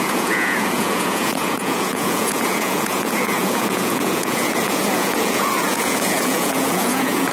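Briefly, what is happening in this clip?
Steady beach ambience: an even hiss of sea and wind on a phone microphone.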